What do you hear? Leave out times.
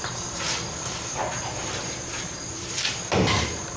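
Footsteps on a concrete floor.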